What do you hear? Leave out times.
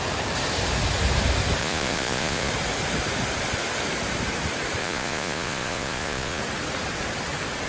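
Muddy floodwater from heavy rain rushing fast along a washed-out garden path, a steady full rush of water.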